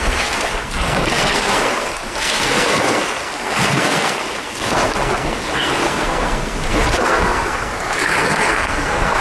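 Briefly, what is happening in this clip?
Small wind-driven waves washing onto a sand beach.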